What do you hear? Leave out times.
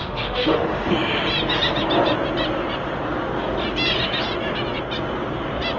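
A cage of zebra finches, white and grey, calling: many short, high chirps in quick clusters, over a steady background hiss.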